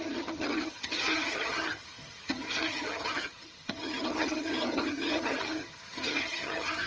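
A metal ladle stirring and scraping a spiced onion-tomato masala as it sizzles in oil in a steel pot, with a splash of water just added while it is fried down (bhuna). The stirring comes in strokes with short pauses, and the ladle clinks sharply against the pot twice.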